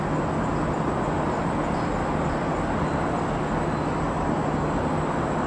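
Steady low rumble and hiss of outdoor background noise, with a faint high-pitched whine held throughout. The bursts of the distant fireworks give no audible bangs.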